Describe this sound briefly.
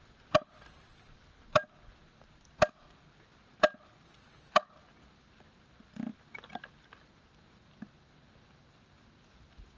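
Heavy cleaver chopping stingray flesh on a wooden chopping block.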